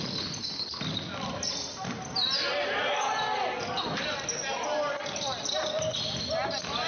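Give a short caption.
Basketball game sounds in a gymnasium: a basketball bouncing on the hardwood floor, mixed with players' and spectators' voices, all ringing in the large hall.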